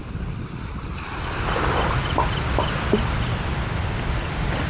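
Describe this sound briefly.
Waves washing on the shore with wind buffeting the microphone, a low steady rumble with swells of surf.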